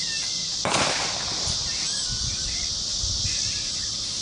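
A single AK-47 rifle shot about a second in, with a short echo trailing after it, over a steady high insect buzz.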